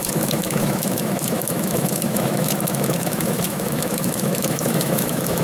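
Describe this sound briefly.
Wood fire burning in a fireplace: a steady low rush of flames under frequent sharp crackles and pops, with a few louder pops scattered through.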